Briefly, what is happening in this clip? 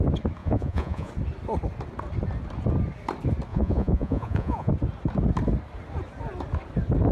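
People talking close to the microphone, over the sharp pops of tennis balls being struck by racquets in a practice rally.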